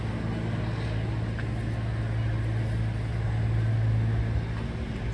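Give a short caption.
A tour boat's engine idling before departure: a steady low hum over a low rumble, unchanging throughout.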